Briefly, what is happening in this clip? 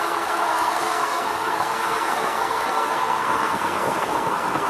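RadRover e-bike under way on pavement.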